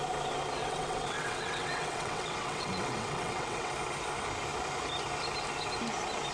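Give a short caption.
Steady outdoor background hum with a few faint, scattered bird chirps.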